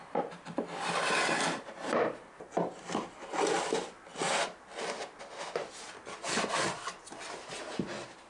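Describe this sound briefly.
Plywood trays and boxes being handled on a workbench: a string of wooden knocks and clacks, with wood sliding and rubbing against wood as the slotted trays are pushed into a small plywood drawer cabinet.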